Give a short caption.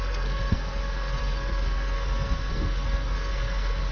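John Deere 750L dozer's diesel engine idling steadily, with a low rumble and a steady hum.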